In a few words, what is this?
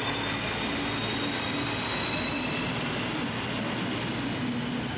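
train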